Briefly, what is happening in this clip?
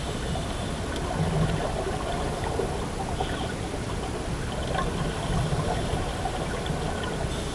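Muffled underwater sound of scuba divers breathing through their regulators.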